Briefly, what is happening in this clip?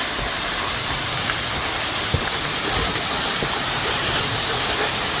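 Steady rushing splash of a small waterfall spilling off a rock ledge, growing slightly louder, with a few faint ticks on top.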